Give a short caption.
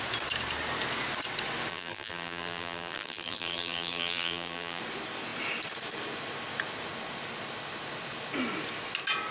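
Wrench tightening the alternator mounting bolts: scattered sharp metallic clicks and clinks.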